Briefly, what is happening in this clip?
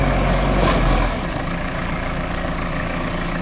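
Manitou Terex TLB-740S backhoe loader's four-cylinder turbocharged Kirloskar diesel engine running while the machine works its loader arm and backhoe.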